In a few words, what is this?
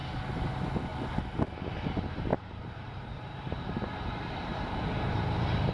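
diesel locomotive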